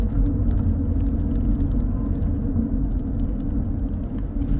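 Steady low rumble of road and engine noise inside a moving vehicle's cabin.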